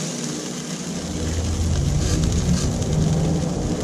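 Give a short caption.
Marinated quail sizzling on a barbecue grill: a steady sizzle with small scattered pops.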